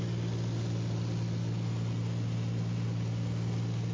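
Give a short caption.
Light aircraft's piston engine and propeller droning steadily, heard from inside the cabin.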